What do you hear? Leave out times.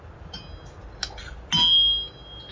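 Metal spoons clinking on a stainless steel mixing bowl as chili paste is scooped in: a few light taps.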